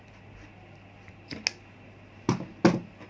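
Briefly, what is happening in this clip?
Sparse light clicks and taps, about six in all.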